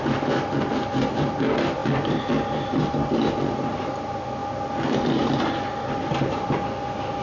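Bread knife sawing through the firm crust of a freshly baked seeded grain loaf on a wooden cutting board, a rhythmic rasp at about two or three strokes a second that stops about three seconds in. A single knock follows about four and a half seconds in.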